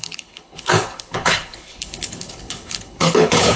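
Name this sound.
water tap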